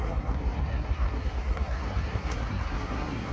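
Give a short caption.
Steady low rumble of car engines and street traffic.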